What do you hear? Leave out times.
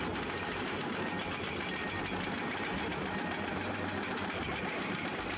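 Heavy hydraulic excavators' diesel engines running at a rock quarry, a loud steady rumble with rough mechanical clatter.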